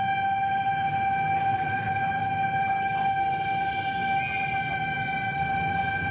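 Fire truck's warning siren sounding one steady, unbroken high tone, with the truck's engine running underneath.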